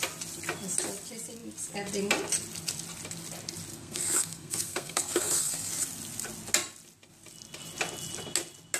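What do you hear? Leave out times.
A metal spoon stirring and mashing boiled potatoes into a spiced vegetable masala frying in a stainless steel pan: a steady sizzle under repeated scrapes and clinks of the spoon against the pan.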